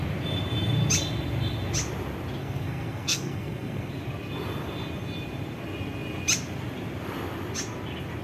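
About six short, sharp, high chip notes from a small bird, coming singly at irregular intervals a second or more apart, over a steady low rumble.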